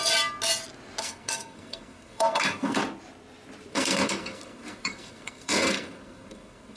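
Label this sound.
frying pan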